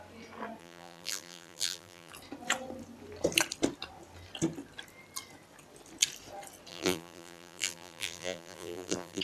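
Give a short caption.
Two people eating rice and fish curry with their fingers: close, wet chewing and mouth smacks mixed with fingers working the rice, heard as irregular short clicks and smacks.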